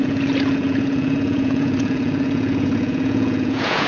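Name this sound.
outboard motor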